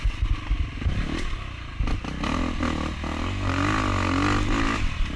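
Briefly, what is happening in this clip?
Enduro dirt bike engine, close up, revving up and falling off again and again as it is ridden hard over a rough dirt track, with clatter from the bike over the bumps.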